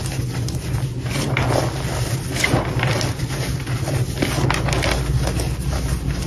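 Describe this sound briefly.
Cornstarch and crushed gym chalk powder squeaking and crunching under fingers that press and knead it in a bowl.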